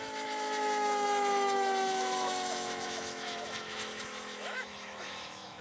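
A large-scale RC P-47's 250cc Moki five-cylinder radial engine and four-bladed propeller flying past: a steady many-toned drone that swells, is loudest about one and a half seconds in, and slowly falls in pitch as the plane goes by, then fades.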